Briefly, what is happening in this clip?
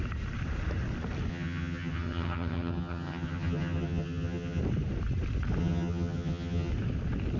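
Wind buffeting the action camera's microphone on a fast mountain bike descent, mixed with the tyres crunching over gravel and rock and the bike rattling.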